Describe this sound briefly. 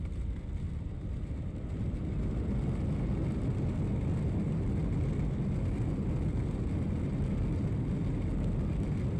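Jet airliner's engines and rushing noise heard from inside the cabin during the landing rollout.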